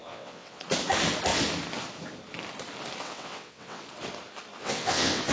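Boxing gloves punching a hanging heavy bag in two quick combinations of several hard strikes each, about half a second in and again about four and a half seconds in.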